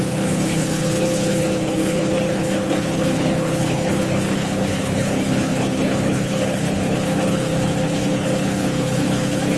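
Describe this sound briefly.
Lifted mud-bog pickup truck's engine held at steady high revs as its tyres spin and churn through deep mud.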